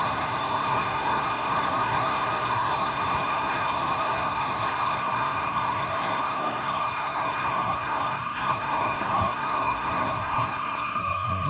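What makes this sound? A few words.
power tool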